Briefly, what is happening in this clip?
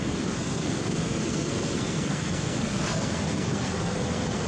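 Steady outdoor rushing noise, heaviest in the low range.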